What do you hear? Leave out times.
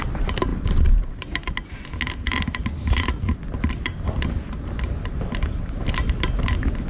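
FUJIFILM X100V camera being handled and fired.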